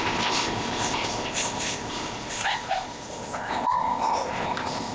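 A dog giving two short, high-pitched yips about a second apart, the second one louder. There is light rustling and clicking earlier on.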